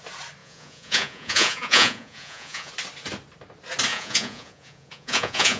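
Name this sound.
handling noise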